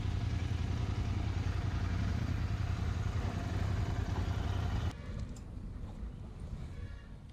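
Royal Enfield Interceptor 650's parallel-twin engine running low and steady at a standstill, then switched off, cutting out abruptly about five seconds in.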